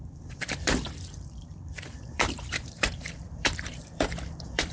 Sound effects > Human sounds and actions
FEETHmn-Samsung Galaxy Smartphone, CU Cold Puddle, Splashes Nicholas Judy TDC
Footsteps on a cold puddle with splashing.